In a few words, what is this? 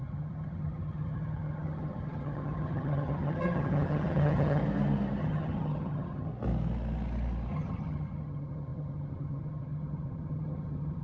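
truck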